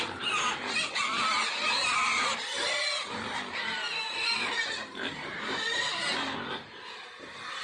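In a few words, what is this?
pig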